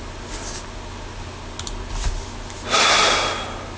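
A man sighs about three seconds in: a single short breath out that fades away. A couple of faint clicks come before it, over a low steady hum.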